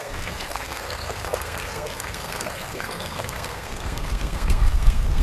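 A dense school of tilapia churning the pond surface in a feeding frenzy: a steady mass of small splashes and slaps of water. A low rumble swells about two-thirds of the way through.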